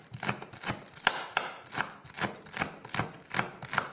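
A chef's knife chopping dill on a wooden cutting board, with even strokes at about three a second.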